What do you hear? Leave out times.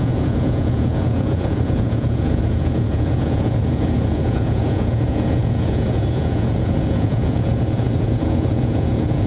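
Boeing 737-800's CFM56-7B turbofan engines at takeoff thrust, heard inside the cabin during the takeoff roll and liftoff: a loud, steady rumble with a few steady whining tones above it.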